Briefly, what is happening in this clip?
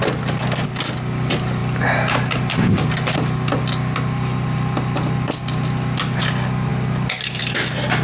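Small clicks, taps and scrapes of hand tools, wire strippers and a screwdriver, working copper wires into breaker terminals in a metal breaker panel, irregular and scattered throughout, over a steady low hum.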